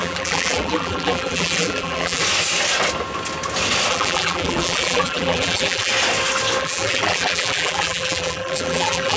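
Tomra T-63 reverse vending machine running as it takes in and crushes plastic bottles: a loud, continuous crackling noise over a steady machine hum.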